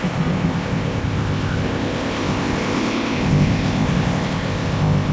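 City road traffic, with a large vehicle's engine running close by as a steady low hum that grows louder about halfway through.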